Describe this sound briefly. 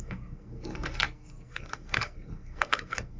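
Computer keyboard and mouse clicks, scattered irregular taps, over a low steady hum.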